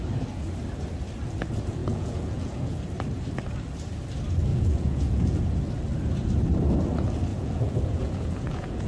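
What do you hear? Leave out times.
Heavy rain of a downpour falling steadily.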